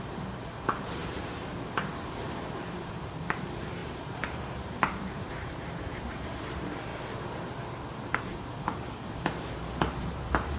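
Chalk drawing on a chalkboard: scratchy strokes broken by sharp taps of the chalk against the board, about ten of them, irregularly spaced.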